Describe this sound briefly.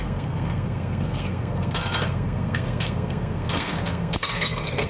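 Locking pliers and C-clamps being released from a steel-plate babbitt mould fixture and dropped on a steel bench: irregular sharp metallic snaps, clinks and clanks in clusters, over a steady low shop hum.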